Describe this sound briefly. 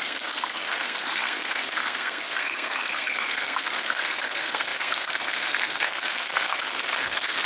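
Stream water flowing steadily: an even rushing hiss, mostly high and with little low rumble.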